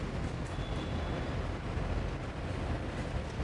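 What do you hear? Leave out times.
Steady background noise, a low rumble with an even hiss over it, with a few faint clicks.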